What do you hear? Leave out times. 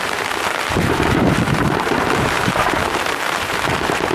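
Daytime fireworks display.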